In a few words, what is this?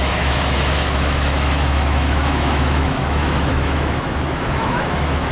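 truck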